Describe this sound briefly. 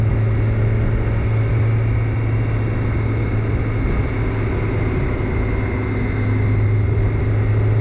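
BMW K1600 GTL's inline-six engine running at a steady low note under a rush of wind and road noise.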